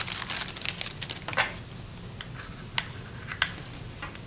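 Thin plastic wrapping crinkling as a smartphone is pulled out of its plastic sleeve for about the first second and a half. Then come a few light, separate clicks and taps as fingers handle the phone and pick at its back cover.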